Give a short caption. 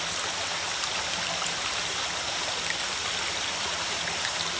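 Shallow rocky stream running over and between stones: a steady rush of flowing water with small splashes and trickles throughout.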